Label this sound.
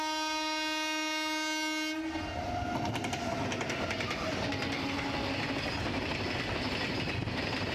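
freight train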